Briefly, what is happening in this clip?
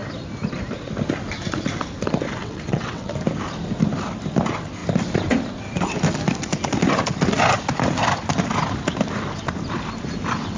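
A show-jumping horse's hooves pounding the sand arena at a canter.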